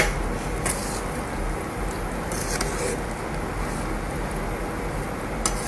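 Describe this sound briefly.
Metal spatula stirring sticky vermicelli and sugar syrup in a nonstick kadai: soft wet scraping with a few sharp clicks of the spatula against the pan.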